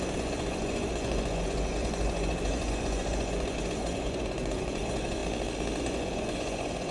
Birds in centre The Hague - Cutting down a tree
Cutting down a tree in a densely built place; branch by branch, from top to bottom. This particularly tree was sick and treating to fall on a daycare center.
This sound really annoys me every time.
Den Haag, The Netherlands, 12 February 2015, 15:58